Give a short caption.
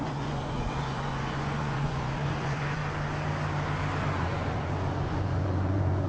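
Motor vehicle engine running loudly over a rushing noise. Its pitch rises.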